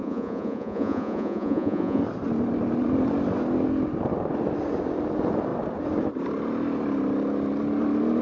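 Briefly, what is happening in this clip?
KTM 450 EXC-F single-cylinder four-stroke enduro engine being ridden hard on a rough dirt trail, its pitch rising and falling with the throttle.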